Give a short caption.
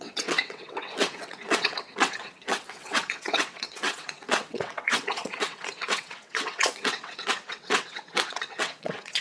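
A mouthful of spicy kimchi being chewed close to the microphone.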